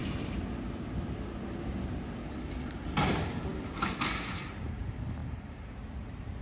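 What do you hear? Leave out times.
Front-load garbage truck's diesel engine running hard to drive the hydraulic arms as it lifts a dumpster over the cab.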